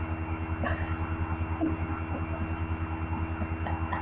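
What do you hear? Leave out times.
A steady low electrical hum with a faint high whine.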